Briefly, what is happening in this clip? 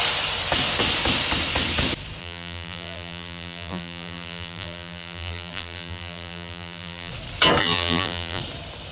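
Cha-om and egg batter hitting hot oil in a wok and frying: a loud sizzle that drops to a steadier, quieter frying hiss.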